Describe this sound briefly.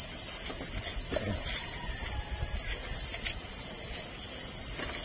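Steady high-pitched insect chorus, unchanging throughout.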